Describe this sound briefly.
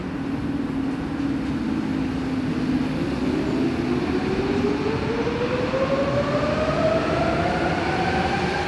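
Berlin U-Bahn train accelerating out of a station.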